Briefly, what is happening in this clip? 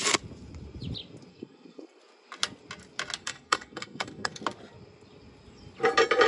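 Stick-welding arc from a 4043 aluminum electrode on a thin aluminum can, struck and lost again and again.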